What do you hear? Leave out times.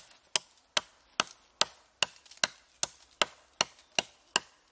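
Mora Lightweight Axe chopping into a young tree trunk.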